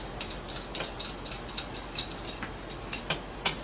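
Small irregular clicks and taps of plastic Glock magazine floor-plate parts being handled and fitted by hand, with the steel magazine spring touched now and then.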